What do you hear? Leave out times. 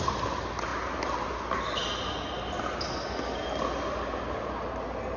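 Pickleball rally: paddles strike the plastic ball several times with sharp pocks, and sneakers squeak on the hardwood floor, echoing in a large gym. A low murmur of spectator chatter runs underneath.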